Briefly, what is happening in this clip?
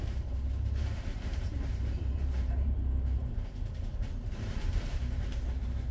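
A double-decker bus's engine and road noise heard from inside on the upper deck: a loud, steady low rumble whose engine note shifts a few times as the bus changes speed.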